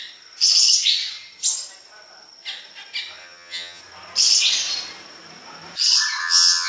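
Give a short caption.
Caged siri-siri songbird singing gacor (vigorously): a string of short, sharp high calls.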